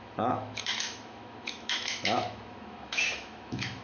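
Handheld spring-loaded automatic wire stripper (kìm chuốt dây điện) giving a few short, sharp clicks and snaps as its handles are squeezed and its jaws spring back open.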